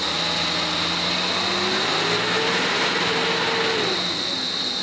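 Motor vehicle engine idling, with a rev in the middle: the pitch rises and the sound grows louder for about two seconds, then drops back to idle.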